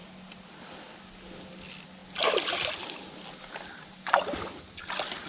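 Steady high-pitched buzz of insects, with a hooked fish splashing at the surface twice, about two and four seconds in.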